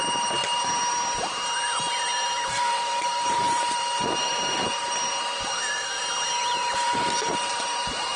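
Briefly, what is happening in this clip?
Table saw with an 80-tooth triple-chip melamine blade running and ripping melamine-faced particleboard, together with a dust collector running, as a steady whine.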